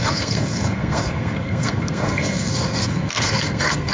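Pen tip scratching across paper as a plastic strip drawing compass is swung around its pivot pin to draw a circle, with the plastic rubbing on the sheet. A short, louder scrape comes a little over three seconds in.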